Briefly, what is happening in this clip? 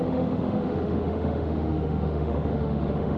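Steady drone of the Zenith CH 750 Cruzer's 118-hp UL Power UL350i four-cylinder engine and propeller in cruise flight, heard inside the cockpit.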